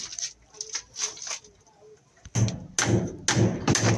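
Claw hammer driving nails into timber formwork: a run of sharp blows, about two a second, starting about halfway through.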